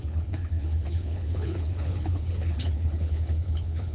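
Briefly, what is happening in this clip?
Freight train of tank cars and hoppers rolling across a road grade crossing: steel wheels clicking over the rail joints over a steady low rumble.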